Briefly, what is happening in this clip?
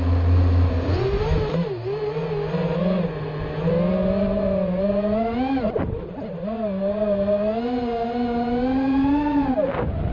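Small multirotor drone's electric motors and propellers whining.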